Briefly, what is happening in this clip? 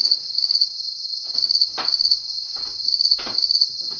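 Insects chirring in a steady, high-pitched chorus that pulses in regular pairs, with a few faint knocks underneath.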